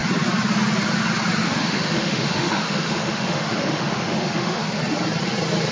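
A motor engine running steadily: a low, even hum with a fine rapid pulse, over a light hiss.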